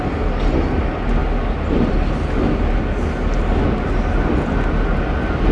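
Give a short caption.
Two T class diesel-electric locomotives running slowly in multiple: a steady low engine rumble that grows gradually louder as they approach.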